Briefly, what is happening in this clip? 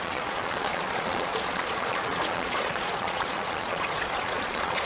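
Shallow river running fast over pebbles and stones: a steady babble of rushing water, with a fine crackle of small splashes.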